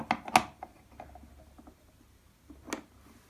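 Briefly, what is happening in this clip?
Handling of a die-cast aluminium enclosure.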